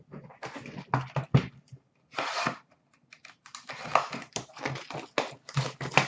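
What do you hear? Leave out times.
A cardboard box of hockey card packs being torn open and the foil packs handled: a long run of irregular rips, crinkles and clicks.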